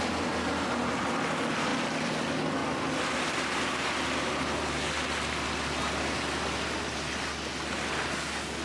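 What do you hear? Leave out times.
Small waves washing onto a sandy beach.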